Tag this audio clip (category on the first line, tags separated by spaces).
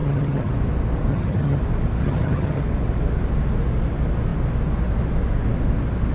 Soundscapes > Urban
cars city